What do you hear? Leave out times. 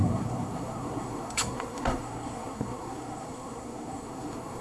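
Thunder from a nearby lightning strike.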